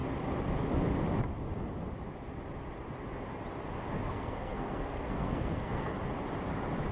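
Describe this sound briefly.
Boeing 747-400 freighter's jet engines running at taxi power: steady jet noise with a low rumble.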